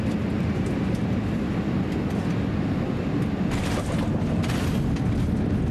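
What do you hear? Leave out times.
Steady low rumble of cabin noise inside an Airbus A350-900.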